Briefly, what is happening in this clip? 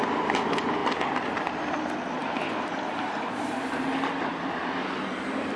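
Race car engines running on the circuit, heard as a steady mix of engine noise.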